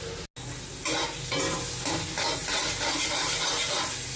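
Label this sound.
stirring pan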